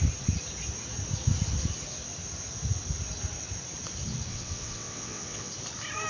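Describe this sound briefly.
Background ambience: a steady high-pitched insect-like trill, with a few short animal calls.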